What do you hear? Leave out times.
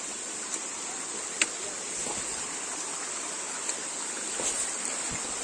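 Steady rush of flowing stream water.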